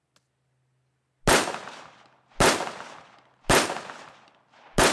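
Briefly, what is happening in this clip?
Ruger SR556 takedown rifle firing 5.56 rounds, fifteen shots in three strings of five.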